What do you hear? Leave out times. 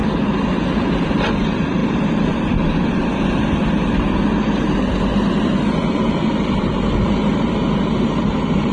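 JCB backhoe loader's diesel engine running steadily as it digs and loads, with a tractor's diesel engine running alongside. A few sharp knocks break through now and then.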